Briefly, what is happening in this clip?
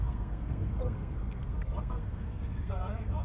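Ballfield ambience: scattered distant voices of players calling out over a constant low rumble.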